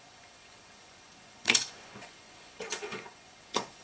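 Small clicks and knocks from handling things on a hobby desk: a sharp clatter a little under two seconds in, a short rattle of several ticks about a second later, and one more click near the end.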